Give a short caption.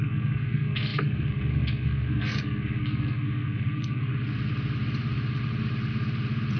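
Steady low machine hum.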